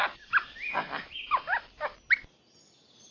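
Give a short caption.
Animal calls.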